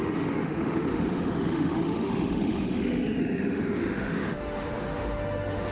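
Fendt Vario 724 tractor running close by as it pulls a five-furrow Kverneland plough through the soil. After a cut about four seconds in, a Ropa Tiger 6S sugar beet harvester is heard working, a little quieter, with a steady tone over its engine.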